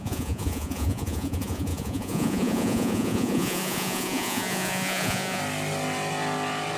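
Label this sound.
truck engine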